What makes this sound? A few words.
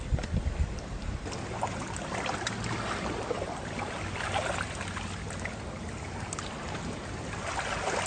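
water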